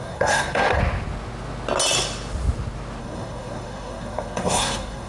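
Kitchen utensils knocking and clinking in a few short, separate sounds: a knife on a cutting board and a small bowl against a stainless steel pot. The loudest comes about two seconds in.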